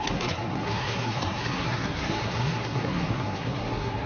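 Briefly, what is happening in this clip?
Steady background noise of a small shop.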